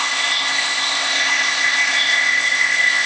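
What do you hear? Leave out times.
Milwaukee HD18 BS 18-volt cordless portable bandsaw running under load as its blade cuts through a metal tube.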